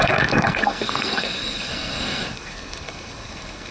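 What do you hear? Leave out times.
Scuba diver breathing underwater through a regulator.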